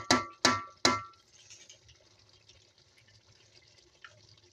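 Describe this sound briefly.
A metal utensil scrapes and clanks in a steel cooking pot as raw chicken pieces are stirred into a thick masala with potatoes, in several separate bursts.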